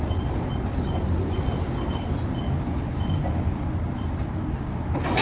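Elevator car travelling upward: a steady low rumble from the cab and its hoist machinery, with faint short high beeps repeating unevenly over the first few seconds and a brief scuffing noise near the end as the car arrives.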